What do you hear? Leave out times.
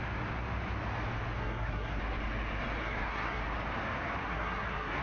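Road traffic on a highway.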